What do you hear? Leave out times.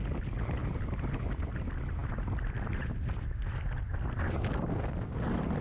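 Wind buffeting the microphone of a camera on a moving motorcycle, with the motorcycle's running and tyre noise on a wet road underneath.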